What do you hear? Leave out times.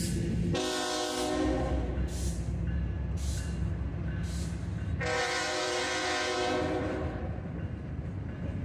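CSX freight train's diesel locomotives sounding the horn in four blasts, long, long, short, long: the standard grade-crossing signal. The train rolls past with a steady rumble of locomotives and freight cars.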